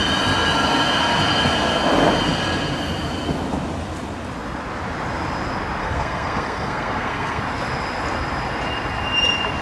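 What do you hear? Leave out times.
Electric trams running on their rails: a steady rumble of wheels on track.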